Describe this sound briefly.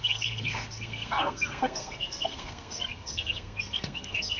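Continuous rapid high chirping of birds, with scattered sharp clicks and knocks.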